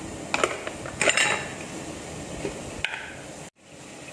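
A metal utensil clinking against a stainless steel soup pot: a few sharp clinks in the first second and a half and another about three seconds in, over the steady hiss of the broth boiling on the stove. The sound drops out for an instant near the end.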